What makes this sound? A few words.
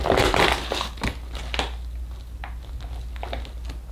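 plastic bag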